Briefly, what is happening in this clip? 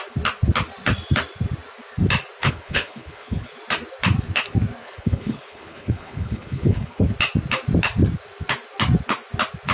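Wood-carving chisel being tapped with a mallet into a wooden carving.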